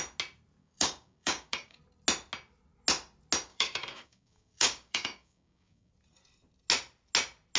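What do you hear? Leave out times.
A blacksmith's hand hammer striking hot wrought iron on an anvil.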